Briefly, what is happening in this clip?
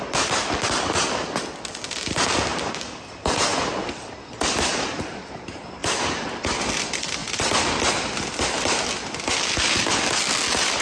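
Aerial fireworks bursting overhead in quick succession.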